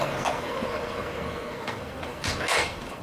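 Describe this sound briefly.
Dyson upright vacuum cleaner switched on with a click.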